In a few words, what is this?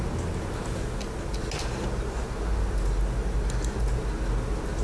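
computer mouse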